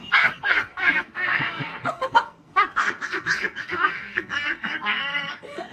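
A girl and a woman laughing hard together, in many short bursts of laughter.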